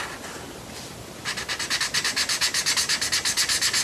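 Felt-tip marker scribbling on paper: quick, soft back-and-forth colouring strokes that start about one and a half seconds in and run on in a fast, even rhythm.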